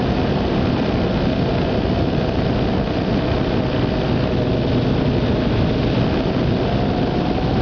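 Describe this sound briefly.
Giant-scale RC Piper Cub's 3W 275cc two-stroke gas engine and propeller running in flight, heard close up over heavy wind rush.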